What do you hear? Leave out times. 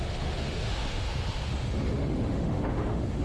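Wind buffeting the microphone.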